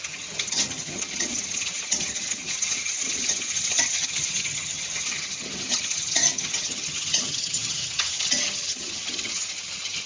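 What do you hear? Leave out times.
Sliced onions and green chillies sizzling in hot oil in an aluminium kadai, with a metal spatula repeatedly scraping and clicking against the pan as they are stirred.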